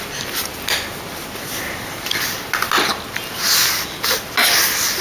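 Baby's quiet breathy giggles, a few soft huffs and clicks, with two short rising squeaks near the end.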